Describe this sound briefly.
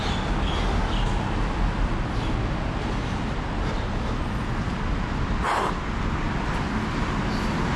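Steady road traffic noise of vehicles running by.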